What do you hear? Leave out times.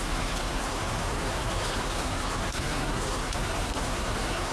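Steady rain falling, with many small, scattered drop ticks over an even hiss.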